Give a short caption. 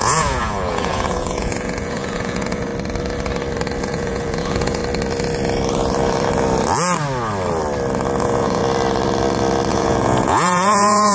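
Small two-stroke engines of RC baja buggies racing, revving up and falling back again and again with steady held stretches between.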